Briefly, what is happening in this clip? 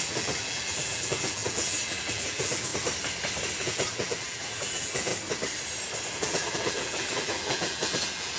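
A heavy 49-car container freight train's flat wagons rolling past, their wheels clacking over the rail joints in a rapid, unbroken run of clicks over a continuous rumble.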